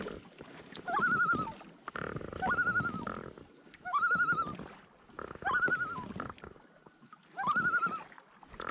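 A common loon giving its tremolo call over and over, seven times, about every second and a half. Each call sweeps up quickly and then quavers on one high note. The tremolo is the loon's alarm call, given when it is agitated. Beneath it are the swish and splash of paddle strokes in the water.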